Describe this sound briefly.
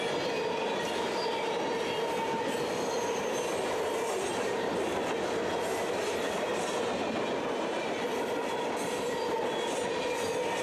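Freight train cars, covered hoppers and black tank cars, rolling steadily past on the rails: a continuous loud rumble with a steady hum from the wheels. Occasional clicks and faint high wheel squeal sound over it.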